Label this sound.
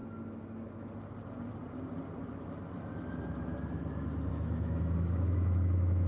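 diesel locomotive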